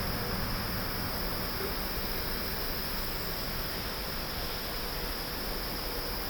Small temple, The sound of birds, Cicada, Traffic sound, under the tree, Binaural recordings, Sony PCM D100+ Soundman OKM II
Hsinchu County, Guanxi Township, 118縣道7號, 14 August